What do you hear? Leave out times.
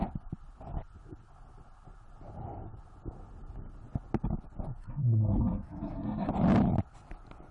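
Underwater sound of gold sniping in a river crevice, muffled and dull: irregular sharp clicks and knocks of stones and tools against the bedrock. Short muffled low hums from the diver come a few times.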